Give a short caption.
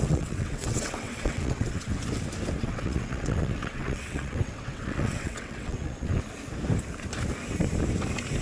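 Wind buffeting the microphone over the constant rattle and rumble of a mountain bike rolling fast down a rough dirt trail.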